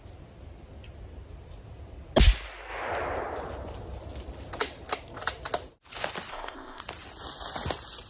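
A single shot from a hunting long gun fired up into the trees, its report echoing and fading through the woods over about a second. A few sharp clicks follow, then rustling and crackling in dry leaves and brush.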